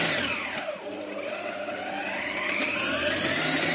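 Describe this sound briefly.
Electric stand mixer running, its dough hook kneading bread dough in a stainless steel bowl.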